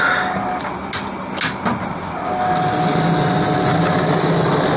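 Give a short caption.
Model diesel locomotive's small electric motor running as it hauls wagons along the track: a steady whirr with light rattling from wheels and wagons.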